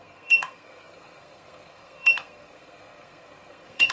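Short beeps from the YAOGONG 8878D soldering station's control unit as its buttons are pressed to raise the hot air gun's temperature: three beeps a little under two seconds apart, each with a click.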